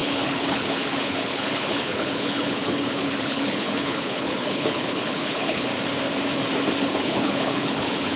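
HO scale model railway turntable rotating with a steam locomotive on its bridge: a steady drive hum with faint scattered ticks over an even hiss.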